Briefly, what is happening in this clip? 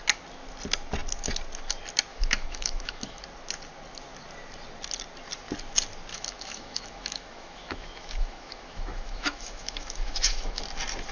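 Fingers working yellow slime into a tray of plastic fuse beads and water beads: beads clicking and rattling against each other and the plastic tray, with sticky crackling of the slime.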